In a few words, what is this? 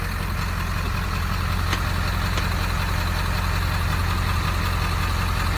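diesel engine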